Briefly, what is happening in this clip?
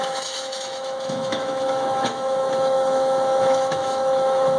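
Commercial beef jerky slicer running with a steady two-tone motor whine and hiss, and a few light knocks as meat goes through the blades.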